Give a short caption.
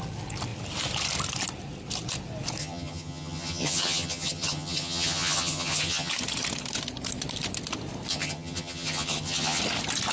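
Wild tilapia flapping inside a mesh keepnet as it is handled, the netting rustling with irregular crackles and slaps.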